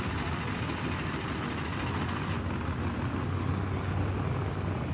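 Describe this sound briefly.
Race-built Dodge Dakota pickup's engine idling steadily with a low hum while the truck rolls slowly.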